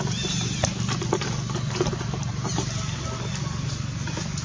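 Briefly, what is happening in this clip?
A steady low engine hum, with faint high chirps that come and go and a few light clicks.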